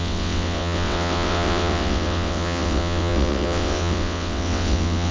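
Can-Am race car's fuel-injected V8 engine with open velocity stacks, running steadily at idle with a deep, low-pitched exhaust note.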